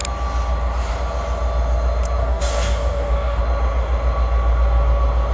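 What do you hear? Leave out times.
Norfolk Southern diesel locomotive and its train passing close by.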